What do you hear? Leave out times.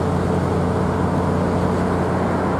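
Loaded steel freight wagons rolling past on the rails: a steady, unbroken rumble of wheels on track, with a constant low diesel engine drone underneath.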